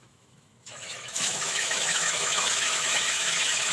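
Whole chicken going into hot oil in a stainless steel pot: the oil starts sizzling loudly about a second in and keeps up a steady, sharp hiss.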